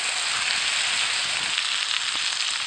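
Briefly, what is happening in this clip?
Butter sizzling in a pan over a campfire.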